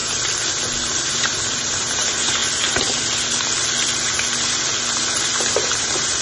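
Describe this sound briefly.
Chicken leg quarters searing skin-side down in hot bacon grease in a skillet.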